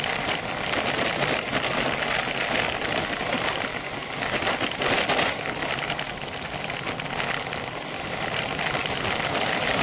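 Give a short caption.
Bicycle descending a gravel road: the tyres crunch over loose stones and the bike rattles with a steady, dense chatter of small clicks.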